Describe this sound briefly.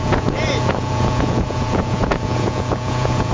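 Motorboat engine running steadily at towing speed, a constant low drone, with wind buffeting the microphone.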